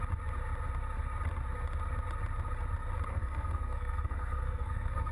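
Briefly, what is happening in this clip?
An engine running steadily at idle close by, with a deep rumble and a steady whine over it.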